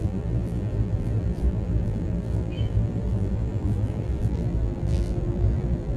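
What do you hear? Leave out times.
Steady low background rumble of a home kitchen.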